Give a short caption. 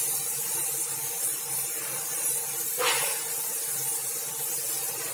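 Gravity-feed spray gun atomising automotive paint onto a car bumper: a steady hiss of compressed air and paint spray.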